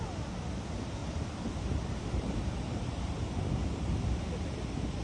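Steady rushing noise of a large waterfall's falling water, with wind buffeting the microphone.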